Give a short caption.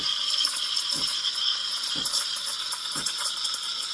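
Espresso machine steam wand frothing whole milk in a stainless steel pitcher.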